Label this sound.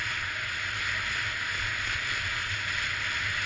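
skis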